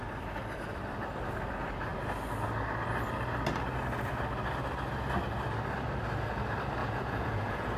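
An engine idling with a low steady hum that comes in about two seconds in, over outdoor background noise, with a single sharp click near the middle.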